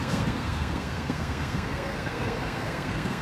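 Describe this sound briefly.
Double-stack intermodal freight train's container well cars rolling past: a steady rumble of steel wheels on rail.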